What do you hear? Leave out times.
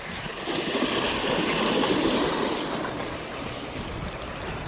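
Small sea waves washing and splashing against shoreline rocks, with wind on the microphone.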